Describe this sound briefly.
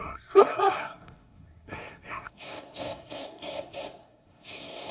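Men laughing in short breathy bursts after a joke.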